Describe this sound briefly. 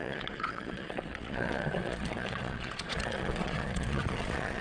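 Mountain bike ridden along a dirt singletrack: tyres rolling over soil and roots, with many short clicks and knocks from the bike clattering over bumps.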